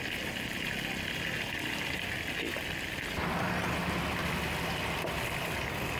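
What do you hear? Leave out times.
Hot fat sizzling steadily in a frying pan.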